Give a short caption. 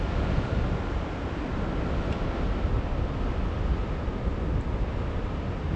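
Steady rushing wind buffeting the microphone from airflow during a paraglider flight, heaviest in the low rumble.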